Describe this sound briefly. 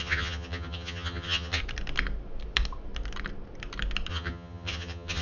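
Typing on a Keychron Q1 gasket-mount mechanical keyboard with its aluminium case: fast runs of key clacks broken by short pauses. The sound is very pingy and metallic, with masking tape under the board as a tape mod.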